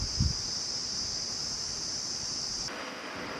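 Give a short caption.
Outdoor ambience dominated by a steady high-pitched insect buzz.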